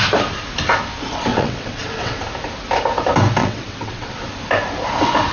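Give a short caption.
Scattered light clicks and knocks of small objects being handled on a desk, irregular, a few stronger taps among them.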